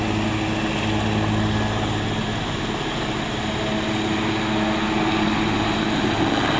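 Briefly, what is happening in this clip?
Super Puma twin-turbine military helicopter taking off: steady turbine and rotor noise that grows louder as it lifts off and climbs.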